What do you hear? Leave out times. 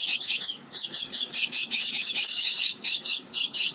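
Javan myna nestling's begging calls.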